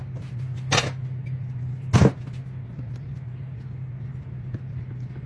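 Dishes being handled on a kitchen counter: a few light clicks and two knocks, the louder one about two seconds in, over a steady low hum.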